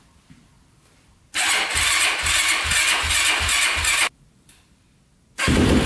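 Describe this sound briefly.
2005 Yamaha YFZ450's single-cylinder four-stroke engine turned over on the electric starter in two bursts with a steady chug, each cut off abruptly. These are start attempts after the carburetor was cleaned and reset to stock fuel-screw settings.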